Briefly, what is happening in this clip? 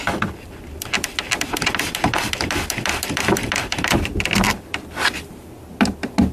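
Close-up clicks, taps and scrapes of plastic being handled as a braided USB cable is pressed into the cable clips of a mechanical keyboard's plastic bottom case.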